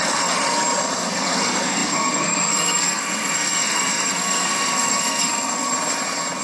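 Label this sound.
helicopter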